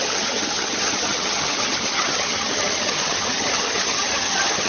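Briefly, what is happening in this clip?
Small rocky-stream waterfall, swollen after rain, pouring over boulders and splashing into a shallow pool: a steady rushing hiss, strongest in the high register.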